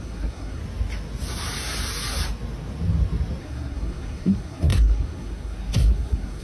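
A cat striking a framed mirror with its paw: two sharp thuds about a second apart over quiet room noise.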